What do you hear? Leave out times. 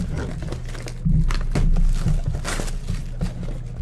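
Plastic shrink-wrap crinkling and tearing as it is stripped from a sealed cardboard trading-card box, with sharp knocks of the boxes being handled and set down.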